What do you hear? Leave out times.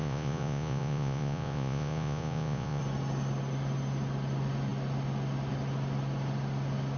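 Helicopter in flight heard from inside the cabin: a steady engine and rotor drone with a strong low hum and several steady higher tones over a constant rush.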